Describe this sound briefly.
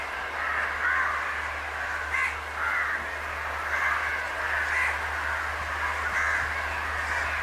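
Crows cawing repeatedly in short calls, over a faint low steady hum.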